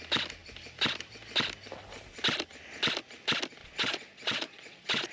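Footsteps crunching close to the microphone, about two steps a second with one short pause.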